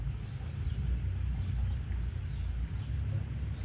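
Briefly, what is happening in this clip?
Steady trickling water with a low rumble underneath.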